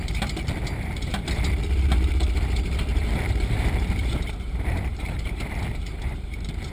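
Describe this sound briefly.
Off-road trophy truck driving over rough desert terrain, heard from inside the cab: the engine runs under knocks and rattles from the chassis over bumps.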